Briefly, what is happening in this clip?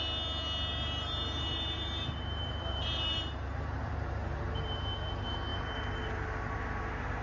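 A heavy vehicle's engine running with a backup-warning beeper.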